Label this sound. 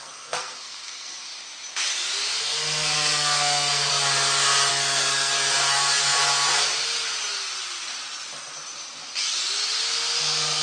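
power tool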